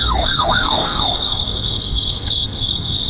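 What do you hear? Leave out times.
Night crickets chirping steadily, a rapid pulsed trill.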